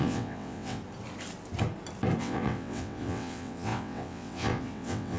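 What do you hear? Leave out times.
Hands kneading and squeezing raw chicken mince with breadcrumbs in a bowl: irregular wet slaps and squelches, about a dozen.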